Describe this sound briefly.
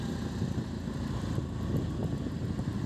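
Engine and road noise from riding in a vehicle through city traffic, with vehicle horns honking over it.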